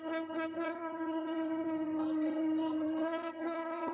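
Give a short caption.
Conch shell (sankhu) blown in one long, steady horn-like note.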